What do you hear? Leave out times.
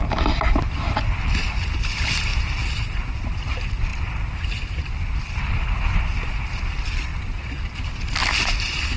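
Wind buffeting the microphone and water rushing and splashing along the hull of a small sailing dinghy under sail in choppy water.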